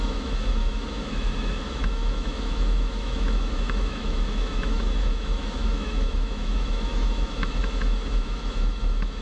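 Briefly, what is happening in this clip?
Steady rush of air over a G103 Twin Astir glider in flight, with heavy low wind buffeting on the microphone and a faint thin whistle in the airflow.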